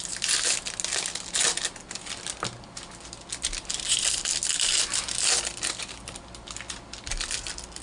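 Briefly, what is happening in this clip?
Foil wrappers of Bowman Jumbo baseball card packs crinkling and tearing as they are ripped open by hand, in irregular crackly bursts.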